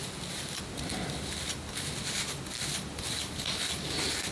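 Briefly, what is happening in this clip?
Scratching at the scalp to lift off dandruff flakes: a run of short scratches and clicks.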